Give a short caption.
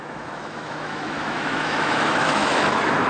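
Opel Insignia driving along the road toward the camera.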